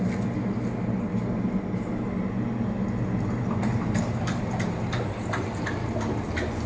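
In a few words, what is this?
hum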